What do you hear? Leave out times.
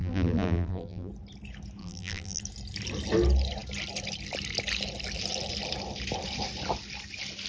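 Kerosene poured in a steady stream from a plastic bottle into a glass dish, splashing and trickling.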